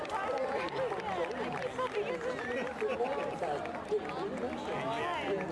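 Crowd of spectators chattering, many voices talking over one another at once.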